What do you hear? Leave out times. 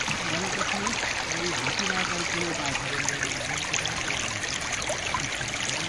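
Shallow, muddy stream rushing steadily over cobbles and rocks.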